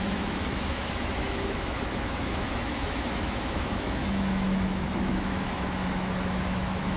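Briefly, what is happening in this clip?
Concrete pump truck running while concrete is pumped through its boom and end hose: a steady engine and machinery noise with a low hum that comes and goes.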